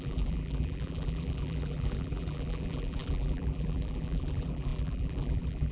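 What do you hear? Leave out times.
Mountain bike riding fast down a grassy dirt trail: a steady rumble of wind on the camera's microphone and of tyres on the ground, with scattered clicks and rattles from the bike.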